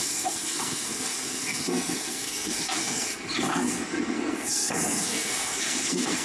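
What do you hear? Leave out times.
Automatic aerosol-can case packer running.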